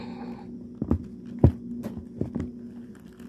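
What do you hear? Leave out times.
Plastic clamshell pastry container being handled: a few sharp clicks and crinkles.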